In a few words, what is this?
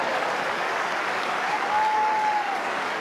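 crowd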